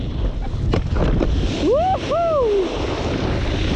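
Wind buffeting the microphone over rushing water, a steady noisy rumble. About two seconds in comes a short two-part call, the first rising and the second falling in pitch.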